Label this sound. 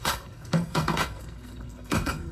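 stirring pan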